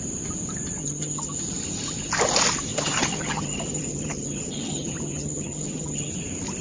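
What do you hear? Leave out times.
A steady high-pitched chorus of crickets.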